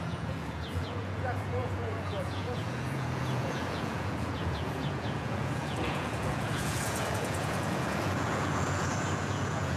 Ave, Ridgewood, NY, USA - 71st Avenue Plaza
Sunday afternoon at 71st Avenue Plaza, Ridgewood.